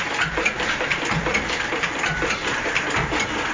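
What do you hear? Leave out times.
Old 60-horsepower slow-running tugboat diesel engine running with a steady, even beat, its open valve gear clicking in time.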